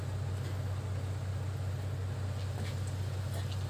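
Steady low drone of a running engine, with a couple of faint light clicks.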